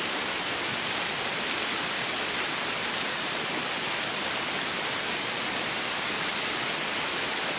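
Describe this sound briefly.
Mountain stream rushing over rocks and shallow rapids: a steady, even rush of water.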